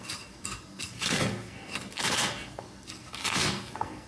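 Chinese cleaver chopping through long green string peppers onto a wooden stump chopping block: a series of sharp knocks, the three loudest about a second apart, with fainter taps between.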